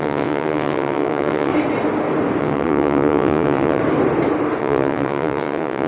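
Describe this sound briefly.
A 2020 Nova Bus LFS diesel city bus under way, heard from inside the passenger cabin.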